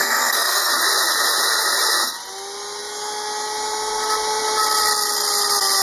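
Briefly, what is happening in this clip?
Cordless Dremel-type rotary tool with a small grinding stone cutting through the metal axles of a die-cast toy car held in a vise: a high motor whine with a hissing grind, in several passes that each build in loudness, briefly dip, and start again.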